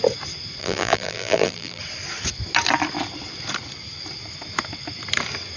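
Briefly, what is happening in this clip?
Hand rummaging in the wet, rotting crown tissue of a cut coconut palm.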